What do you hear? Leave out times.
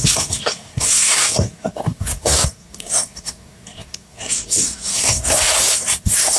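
Handling noise from a phone camera being picked up, carried and set down: scattered clicks, knocks and rubbing against the microphone.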